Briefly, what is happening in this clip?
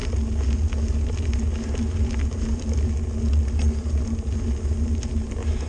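Mountain bike rolling along a gravel forest road, heard from a camera on the rider or bike: a loud, steady low rumble of tyres on gravel and wind on the microphone.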